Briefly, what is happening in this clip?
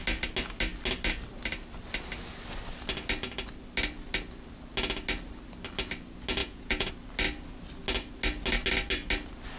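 Kitchen utensils clicking and tapping in quick, irregular clusters of sharp knocks.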